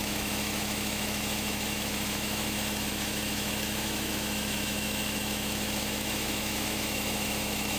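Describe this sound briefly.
John Deere 1032 snowblower, fitted with a new high-horsepower engine, running steadily with its belts and auger turning.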